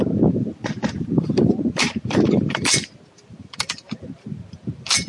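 Scattered sharp gunshot cracks, about half a dozen spread over several seconds, with low scuffing underneath in the first half.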